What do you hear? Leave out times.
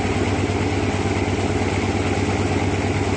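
Antonov An-2's nine-cylinder Shvetsov ASh-62 radial engine running steadily at idle, turning the four-blade propeller, with no change in speed.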